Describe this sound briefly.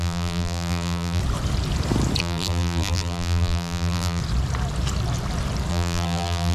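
Wind rumbling on the microphone over trickling, sloshing seawater, with scattered sharp clicks.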